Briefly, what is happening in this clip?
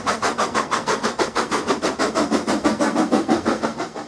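Hunslet Austerity 0-6-0ST steam locomotive working hard with a goods train: rapid, even exhaust beats.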